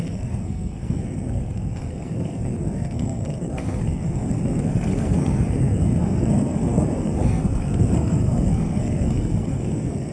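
Wind buffeting the microphone of a bike-mounted camera, with the mountain bike's tyres rumbling over a dirt trail at speed. A steady low rumble that grows louder about halfway through.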